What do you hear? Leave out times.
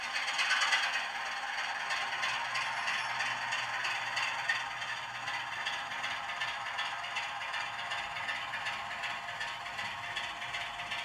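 Model railway diesel locomotive running slowly along the track.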